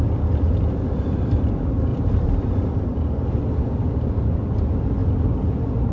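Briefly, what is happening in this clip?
Steady engine and road noise inside a moving vehicle cruising at an even speed.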